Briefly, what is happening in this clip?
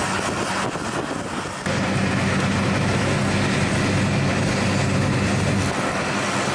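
Diesel engines of heavy equipment (excavators and a Caterpillar bulldozer) running under load while pulling a mired excavator out of mud. The engine note steps up and down several times.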